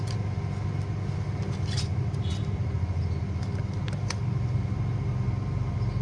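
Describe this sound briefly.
A steady low machine hum, as of a motor running, under a few scattered light clicks and taps.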